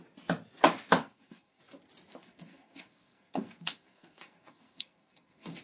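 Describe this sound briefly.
Mallet tapping a tool against the gunwale edge of a canvas-covered wooden canoe.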